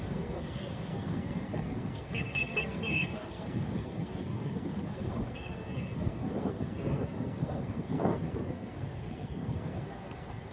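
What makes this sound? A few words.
wind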